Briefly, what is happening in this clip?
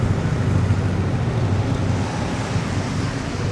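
Wind buffeting the microphone over a low steady hum of outdoor background noise.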